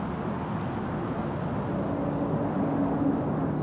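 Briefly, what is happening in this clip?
Steady outdoor rushing noise.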